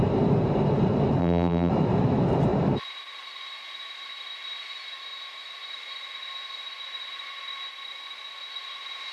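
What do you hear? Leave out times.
KC-10 Extender tankers' General Electric CF6 turbofan engines.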